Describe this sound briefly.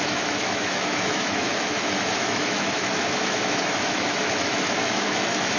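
Steady rain falling and splashing on a wet street, an even, unbroken hiss with no letup.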